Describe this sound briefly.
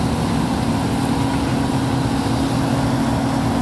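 A John Deere combine harvester working through a cereal field.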